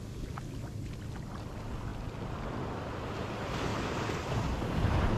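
Ocean surf washing up the beach, with wind buffeting the microphone in a steady low rumble. A wave's rush swells up over the second half and peaks near the end.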